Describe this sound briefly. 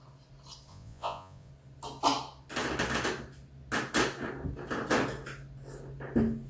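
Irregular knocks and clicks from a film's soundtrack, played through a computer monitor's speaker and picked up by a phone, over a steady low hum.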